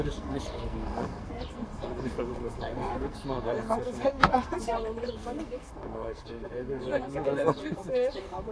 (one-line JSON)
{"title": "berlin wedding brüsseler/antwerpener str. - social network talk", "date": "2010-06-19 15:40:00", "description": "coffee break during a location walk in berlin wedding, talk about social networking, street ambience.", "latitude": "52.55", "longitude": "13.35", "altitude": "43", "timezone": "Europe/Berlin"}